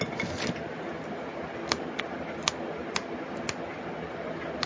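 Sparse, sharp light clicks, about six over three seconds, from vegetables and dishes being handled on a table, over a faint steady background hiss.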